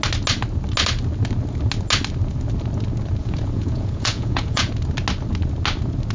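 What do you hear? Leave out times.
Birch logs burning in a fireplace: irregular sharp crackles and pops, sometimes several in quick succession, over a low steady rumble of the flames.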